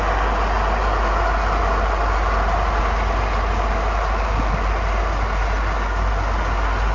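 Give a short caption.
Steady, even background noise with a constant low hum underneath, unchanging and without any distinct events.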